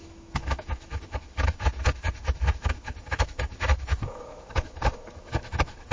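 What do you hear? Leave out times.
Hand chisel paring the rounded knuckle of a wooden hinge.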